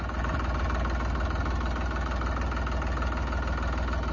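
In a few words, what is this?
tractor engine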